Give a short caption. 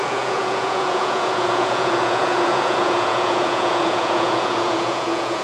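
Cooling fans of an HP ProLiant rack server with a DTS projector stacked on top.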